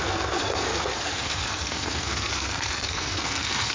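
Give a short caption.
Water from a 1.5-inch submersible well pump gushing out of a PVC pipe and splashing into a plastic bucket.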